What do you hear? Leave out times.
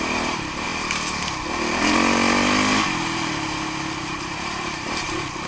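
Honda CRF 450R's single-cylinder four-stroke engine running under load as the dirt bike rides a rough trail, its pitch rising and falling over and over with the throttle.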